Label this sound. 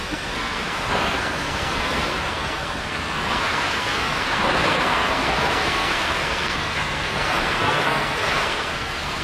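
water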